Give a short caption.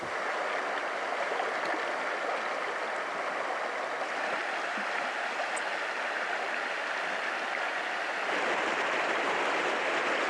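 Mountain creek flowing over a shallow cobble riffle: a steady rush of water.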